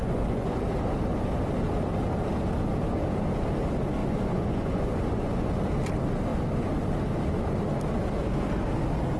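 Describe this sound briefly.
Steady road and engine noise inside a car's cabin while driving at highway speed.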